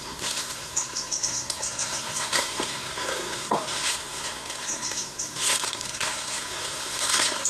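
Leaves and branches of a quince tree rustling as the fruit is picked by hand, with scattered small crackles and two sharper snaps about three and a half and five and a half seconds in.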